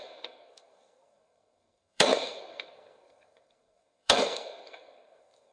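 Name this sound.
pistol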